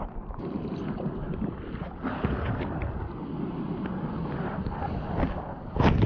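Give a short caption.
Seawater sloshing and splashing close against a mouth-mounted action camera as a bodyboarder paddles through surf.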